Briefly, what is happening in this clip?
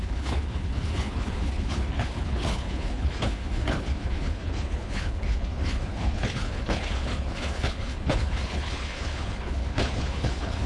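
Freight train wagons rolling past close by: a loud, steady low rumble with the wheels clicking and clattering over the rail joints.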